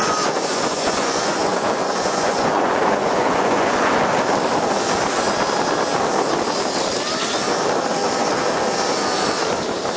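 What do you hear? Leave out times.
A vehicle driving along a gravel lane: steady tyre and road noise with wind on the microphone.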